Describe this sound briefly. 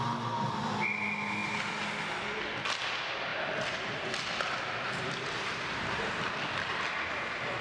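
Youth ice hockey play in an arena: skate blades scraping on the ice and sticks clacking on the puck and ice, with sharp knocks throughout, over the murmur of spectators' voices echoing in the rink.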